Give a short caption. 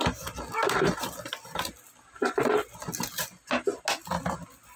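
Clear plastic blister packaging of a toy truck being pried open and pulled off its cardboard backing: irregular crinkling and crackling of stiff plastic, with sharp clicks and taps.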